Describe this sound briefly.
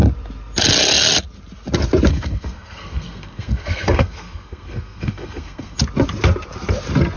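Plastic trim and clips around a BMW X5's cabin-filter housing being handled and refitted: a string of clicks and knocks.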